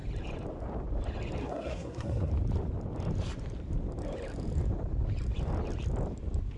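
Wind buffeting the microphone in gusts, a loud low rumble that eases briefly near the end, with a few faint ticks.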